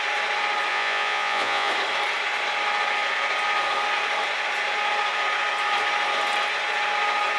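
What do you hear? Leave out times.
A few sharp clicks.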